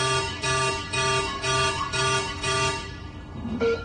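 Card-swipe meal-confirmation system sounding a buzzing alarm beep about twice a second, its rejection signal for an unregistered card. The beeping stops about three seconds in, and a single short beep follows near the end as a card is read.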